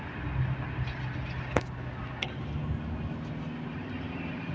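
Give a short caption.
Steady engine and road noise of a moving car, heard from inside the cabin.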